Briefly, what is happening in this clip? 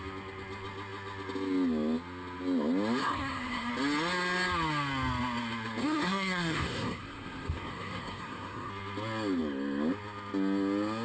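Dirt bike engine revving up and down over and over.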